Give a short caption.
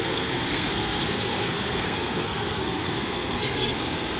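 Steady high-pitched chorus of insects.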